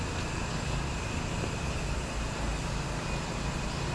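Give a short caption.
Steady city street noise: a low rumble of traffic.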